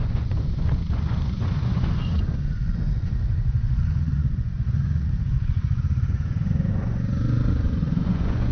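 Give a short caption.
Sport motorcycle engine running on the road.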